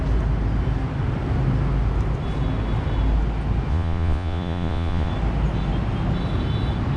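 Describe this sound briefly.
Steady rumble of city road traffic, with short vehicle horn toots several times.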